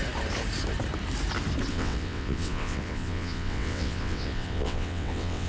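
Casters of a wooden furniture dolly rolling under a heavy boxed load: a steady low rumble with a few light knocks.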